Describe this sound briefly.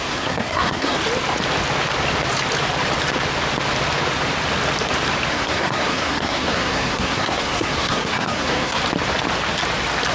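Rain falling on shallow water and mud: a steady, even patter with many sharp individual drop hits.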